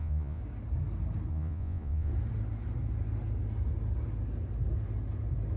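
Fishing boat's engine idling, a steady low drone.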